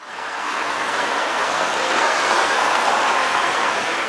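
A loud, even rushing noise that fades in just after the start, swells through the middle and eases off towards the end.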